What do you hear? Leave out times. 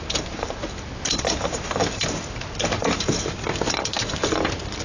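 Yorkshire terriers moving about on a wooden deck among cut pine branches: irregular sharp clicks, jingles and rustles.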